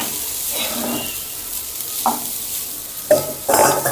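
Cooked rice tipped from a steel bowl into a hot pan of ghee-fried spice powder and stirred with a wooden spatula, over a faint sizzle. A few knocks of utensil on pan, the loudest near the end.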